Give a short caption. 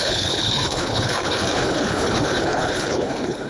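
A 16mm-gauge live-steam model locomotive and its coaches running past on garden-railway track.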